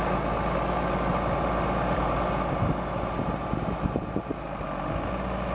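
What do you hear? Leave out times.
John Deere 8400 tractor's six-cylinder turbo-diesel engine running steadily.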